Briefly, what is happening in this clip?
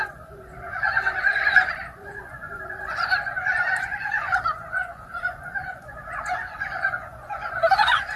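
A chorus of many frogs calling together in a shallow ditch: a dense, continuous mass of quick, clucking croaks that overlap without a break.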